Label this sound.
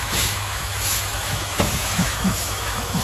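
chicken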